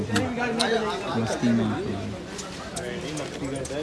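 Several men talking and calling out at once: indistinct chatter with no clear words.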